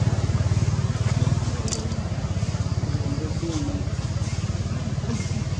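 A low engine running steadily, with a fast, even pulse.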